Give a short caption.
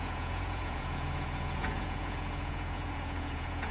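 Garbage truck's diesel engine running as the truck works along the street.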